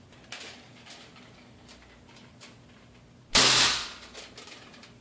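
A single sharp crack about three seconds in, dying away over about a second: a 1900 µF capacitor bank charged to about 200 volts dumps its charge into an aluminum sheet laid across its terminals. Faint light clicks of the sheet being handled come before it.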